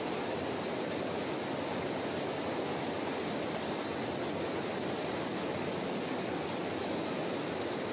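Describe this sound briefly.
Steady rush of fast-flowing water.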